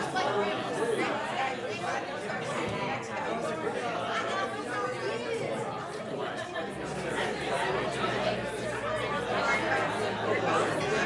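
Many people talking at once in a large hall, a steady overlapping chatter of voices with no single speaker standing out. A low steady hum comes in about halfway through.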